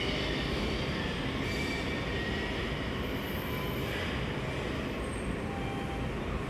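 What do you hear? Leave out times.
Washington Metro subway train running through an underground station, a steady rumble and hiss with brief high-pitched wheel squeals, growing gradually quieter.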